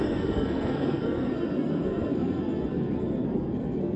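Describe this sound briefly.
Twin-engine regional jet landing low overhead.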